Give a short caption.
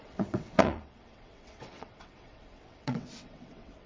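A few knocks and taps of a phone and TV remote being handled on a tabletop.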